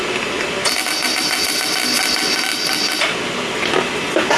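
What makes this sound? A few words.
metal tools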